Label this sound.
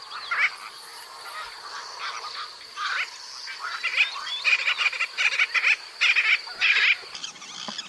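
birds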